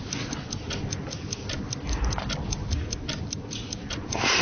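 Steady, rapid clock-style ticking of a quiz answer timer counting down while the players think, about four to five ticks a second. A short burst of noise comes near the end.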